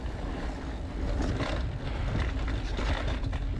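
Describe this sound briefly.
Mountain bike riding fast down a dirt trail: tyres rolling over the ground and the bike rattling over bumps.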